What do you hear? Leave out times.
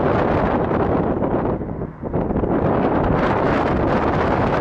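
Wind rushing over the microphone from a moving car, mixed with road and engine noise.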